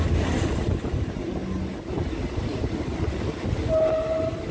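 Train running along the track: a steady rumble with wind noise, and a short high tone about four seconds in.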